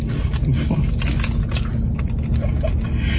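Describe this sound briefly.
Steady low hum of a car's cabin, with scattered crinkles and rustles of a plastic snack bag being handled.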